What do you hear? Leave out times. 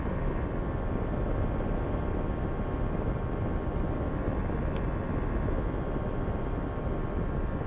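Quad City Challenger II ultralight's engine and propeller droning steadily in cruise flight, with a rush of air.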